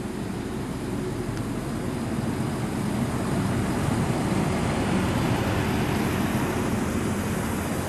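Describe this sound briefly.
DB Class 642 Siemens Desiro diesel multiple unit passing close by, its underfloor diesel engines running with a steady drone.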